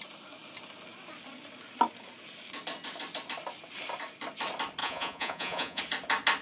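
Blended spice paste sizzling in oil in a stainless steel wok. From about two and a half seconds in, a wooden spatula stirs and scrapes it around the pan in quick, uneven strokes for about four seconds. A single sharp knock with a short ring comes a little over one and a half seconds in.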